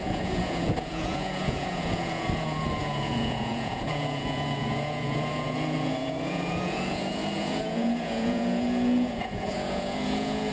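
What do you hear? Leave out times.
In-cabin sound of a racing pickup truck's engine at race speed. The revs keep rising and falling.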